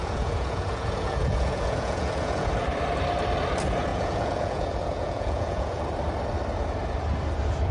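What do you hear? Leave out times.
Scania R440 truck's diesel engine idling, a steady low rumble, with a few faint clicks.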